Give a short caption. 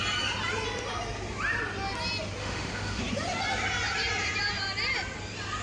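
Young children playing, their high-pitched voices calling, chattering and squealing over one another, over a steady low hum.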